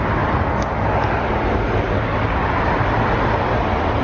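Steady road traffic noise from a busy city street, a continuous rumble of passing cars.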